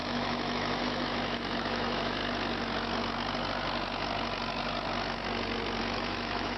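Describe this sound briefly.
Belarus MTZ-82 tractor's four-cylinder diesel engine running steadily as the tractor drives through deep snow.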